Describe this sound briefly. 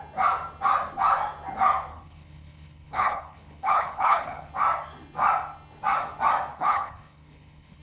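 A steady electrical hum.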